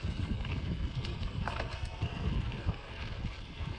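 Mountain bike ridden down a dirt road: wind buffeting the microphone over the rumble of tyres rolling on dirt and gravel, with a few sharp clicks and rattles.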